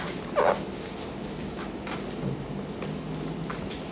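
Steady hiss of room noise with scattered faint clicks, and one brief, louder sound about half a second in that falls slightly in pitch.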